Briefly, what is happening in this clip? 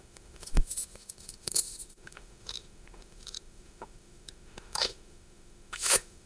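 A child drinking from a plastic Gatorade bottle: scattered small mouth and bottle clicks.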